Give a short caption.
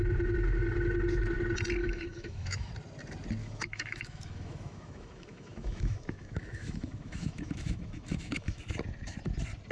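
Motorcycle engine running as the bike slows and stands idling.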